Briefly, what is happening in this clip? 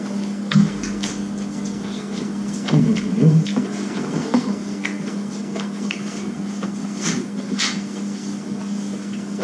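Metal spoon clinking and scraping now and then against ceramic bowls and a plate as a person eats.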